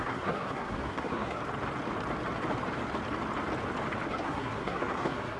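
Soft, steady rain falling: an even hiss with a few faint drop ticks.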